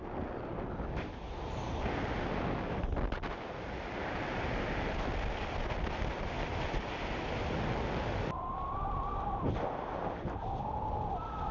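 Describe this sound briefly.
Strong wind buffeting the microphone: a loud, steady rushing noise.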